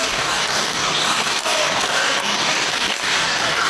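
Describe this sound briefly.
Pickleball paddles striking hollow plastic balls and balls bouncing on the hardwood floor: many sharp pops, irregular and overlapping, from several courts at once over a steady background of voices and hall noise.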